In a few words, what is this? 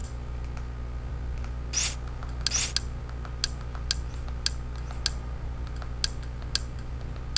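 button clicks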